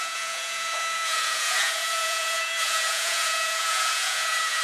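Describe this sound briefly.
Suction fan of a remote-control wall-climbing toy tank running with a steady high-pitched whine over a hiss of rushing air, holding the tank against the wall as it drives.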